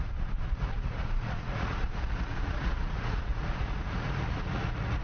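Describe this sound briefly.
Tractor engines running close by.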